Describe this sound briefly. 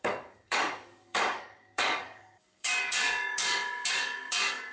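Hammer blows on steel as a steel centre pipe is driven into the hub of a plasma-cut 4 mm steel drum side.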